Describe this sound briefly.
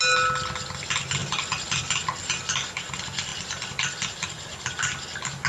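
Small metal spoon stirring quickly in a stainless steel bowl, a stream of rapid clicks and scrapes against the metal.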